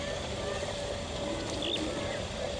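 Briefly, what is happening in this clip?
Scattered bird calls and chirps over open grassland.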